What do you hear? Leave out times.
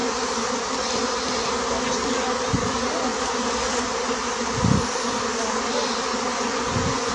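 A honeybee swarm clustered on a tree trunk, buzzing as a steady, many-voiced hum.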